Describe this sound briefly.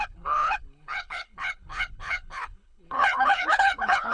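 Hand-held goose calls blown in quick runs of short honks and clucks.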